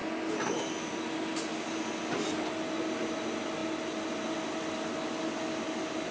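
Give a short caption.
CNC turning centre (lathe) running with its chuck spinning, a steady machine hum with two constant tones.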